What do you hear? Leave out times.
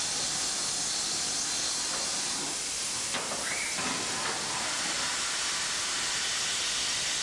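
A steam locomotive letting off steam in a steady hiss from low down around its cylinders, with no exhaust beats.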